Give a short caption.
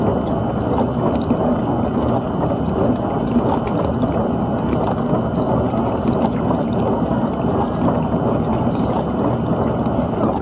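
GE dishwasher running its wash cycle: water sprays and sloshes steadily inside the tub, with a faint steady high whine from the pump.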